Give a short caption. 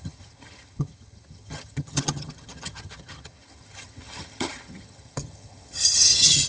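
Scattered clicks and knocks of a whetstone being handled and set into its stone holder.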